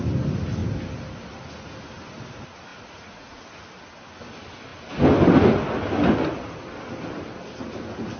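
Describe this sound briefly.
Steady rain with thunder.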